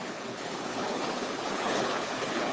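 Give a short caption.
Steady rush of rain falling.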